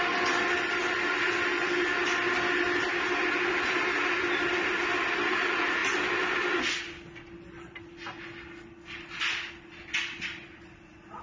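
Workshop machinery running with a loud, steady hum and whine that drops away abruptly about six and a half seconds in. A quieter hum carries on, broken by a few scattered knocks.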